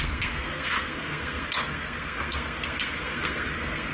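Ratchet wrench clicking on LT1 cylinder-head bolts: a quick run of clicks at the start, then single clicks every half second or so, over a low steady hum.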